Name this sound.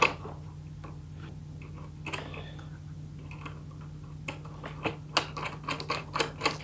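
propeller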